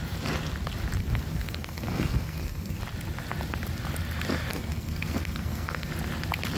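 Freezing rain falling on an ice-glazed driveway: a steady hiss dotted with many small, sharp ticks.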